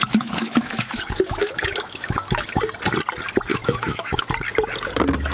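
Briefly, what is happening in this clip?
Water pouring out of an upturned 5-gallon plastic water jug into a plastic bucket, glugging irregularly through the jug's neck, with ducks quacking.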